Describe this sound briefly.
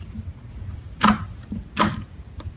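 Clear glitter slime popping and clicking as fingers press into it: about a dozen sharp, irregular pops.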